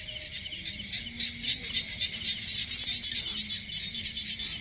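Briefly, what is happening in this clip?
A dense chorus of insects trilling.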